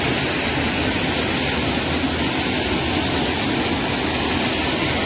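Muddy river swollen in flood after rain, rushing and churning white over rocks: a steady, unbroken rush of water.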